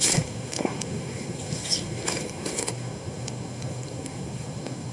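Ferro rod scraped hard with a striker: one sharp rasp about a quarter second in, striking sparks onto a cotton ball, followed by a few lighter scrapes and clicks over the next two or three seconds.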